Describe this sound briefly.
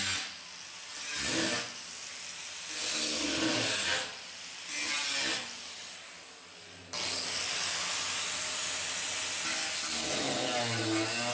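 A cutoff tool cuts through sheet steel on a car fender, slicing through the overlapped patch and fender so the two edges will butt together. It starts with a few short bursts.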